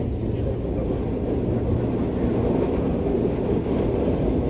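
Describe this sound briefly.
Running noise of an electric commuter train heard from inside the carriage: a steady rumble of wheels on rail with a low hum underneath.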